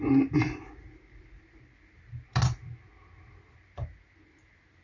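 A wrench clicks and knocks on the lock ring of a Bald Eagle front rest as the ring is tightened up against the 3D-printed rest body. There are two short rattling bursts at the start, a sharp click midway that is the loudest, and a lighter knock near the end.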